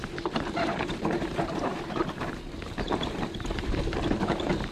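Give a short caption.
Hardtail mountain bike riding down a muddy trail: steady tyre and wind noise, with frequent clatters from the bike over bumps and roots.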